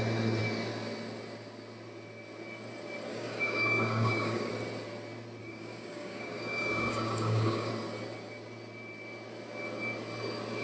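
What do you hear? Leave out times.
Kirby Ultimate G Diamond Edition upright vacuum cleaner running on carpet.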